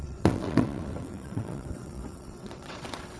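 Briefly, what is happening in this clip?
Aerial firework shells bursting at close range.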